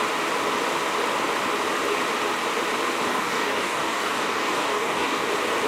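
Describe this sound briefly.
Steady, even background hiss with no calling or other distinct event.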